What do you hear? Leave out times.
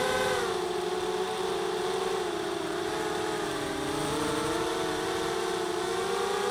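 Four brushless motors (RCTimer 2300 kV) spinning 5x3 propellers on a 250-size quadcopter, whining in several close tones whose pitch wavers up and down with the throttle.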